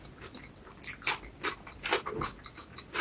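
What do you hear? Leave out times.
Close-up, faint mouth sounds of a person eating rice and fish curry by hand.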